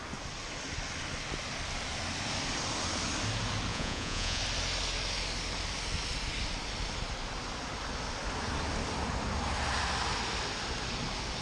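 Rain-swollen, muddy stream rushing in a steady wash of water noise, swelling a little midway, with wind rumbling on the microphone.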